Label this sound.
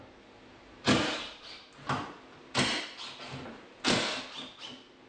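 knock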